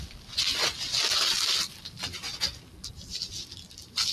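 Plastic bubble wrap crinkling and rustling as a small package is handled and unwrapped. The crinkling is loudest in the first two seconds, with a short rustle near the end.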